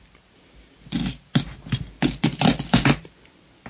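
Philippine one-peso coins clinking and clicking against each other as they are handled: a quick run of light metallic clicks from about a second in until near the end.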